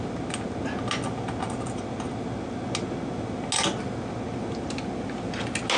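Light clicks and clatters of an oscilloscope probe and its clip being handled on an amplifier's circuit board: a few scattered ticks, a sharper cluster just over halfway through and another click near the end. A faint steady hum underneath.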